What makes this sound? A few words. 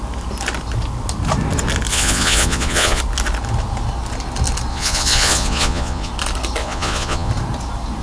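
card pack wrapper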